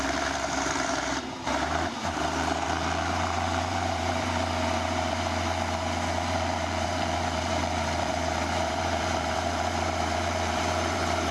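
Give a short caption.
Schlüter 1250 tractor's diesel engine pulling heavy loaded trailers up a grade, a steady, even drone.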